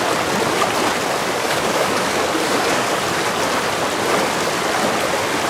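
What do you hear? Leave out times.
Fast mountain stream rushing over rocks, a steady even rush of water.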